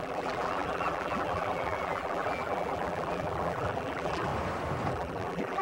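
Steady rush of ocean surf and wind, a beach ambience.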